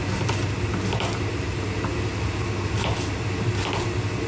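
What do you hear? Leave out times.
A kitchen knife cutting celery on a cutting board: irregular sharp knocks of the blade hitting the board, sometimes two close together, over a steady low hum.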